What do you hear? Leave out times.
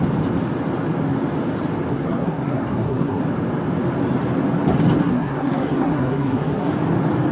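Steady road and engine noise heard inside the cabin of a moving car, growing slightly louder over time.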